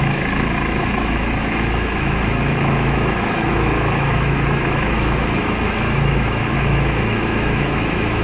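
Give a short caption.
Light helicopter's engine and rotors running steadily while it flies slowly near the camera.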